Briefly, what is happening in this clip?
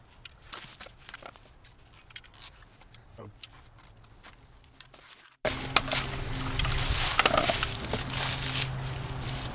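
Hand-cranked rope winch being worked to let off the load on a tensioned rope: scattered metallic clicks and rattles from the mechanism.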